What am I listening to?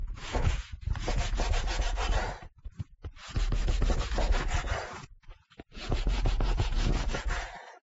Sound effects > Objects / House appliances
A knife slicing through bread at different three different speeds. Recorded with Zoom H6 and SGH-6 Shotgun mic capsule.